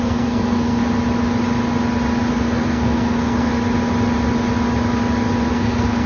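Steady machine hum: one constant low drone with fainter higher tones over a rumble, unchanging throughout.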